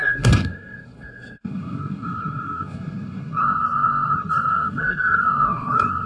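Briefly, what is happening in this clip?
A person whistling a tune in short phrases of held, slightly bending notes.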